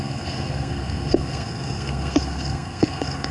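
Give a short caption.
Handling noise close to the microphone.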